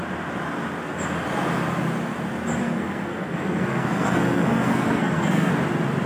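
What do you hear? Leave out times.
Street traffic passing, with motorcycle engines going by.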